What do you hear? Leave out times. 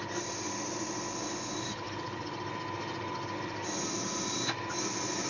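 Wire wheel spinning in a bench pillar drill, with rusty iron vice parts pressed against it to strip off the rust: a steady, unbroken scratchy brushing of wire on metal.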